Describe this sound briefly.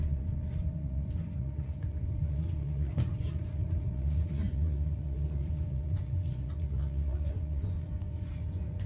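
Passenger train running at speed, heard from inside the carriage: a steady low rumble of wheels on rails with a faint steady hum.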